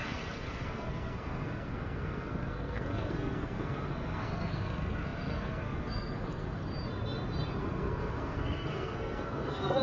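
Riding a motor scooter through city traffic: a steady low rumble of engines and road noise, with a few faint, brief high tones in the second half.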